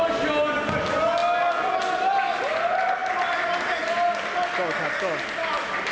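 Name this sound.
crowd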